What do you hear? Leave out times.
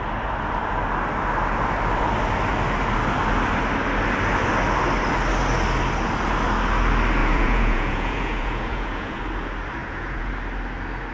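A car passing along the street.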